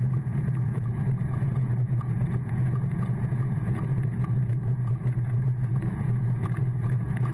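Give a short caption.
Vehicle engine running at a steady cruise, with wind and road noise, heard from a camera mounted on the moving vehicle: a loud, even drone that holds the same pitch throughout.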